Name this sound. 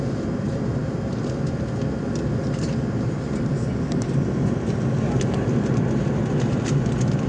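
jet engine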